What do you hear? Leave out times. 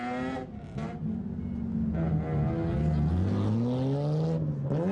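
Car with a straight-pipe exhaust revving as it pulls away.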